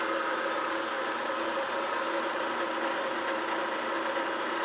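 Circa-1962 Rockwell Delta 15-inch variable-speed drill press running steadily under no load, its motor and drive giving a steady hum with a whine of several even tones.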